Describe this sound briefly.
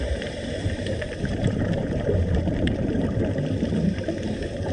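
Steady low underwater rumble and water noise, picked up by a camera in its dive housing.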